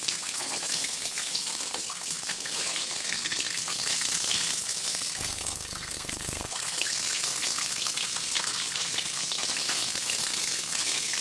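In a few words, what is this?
shower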